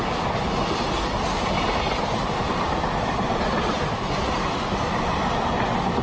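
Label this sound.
freight train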